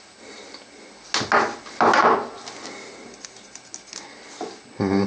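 The spring clip on the Stihl EDT 9 tachometer's sensor cable being worked open and shut by hand, with cable handling: two short, loud snapping noises about half a second apart, a little under one and a half seconds in, over quiet rubbing.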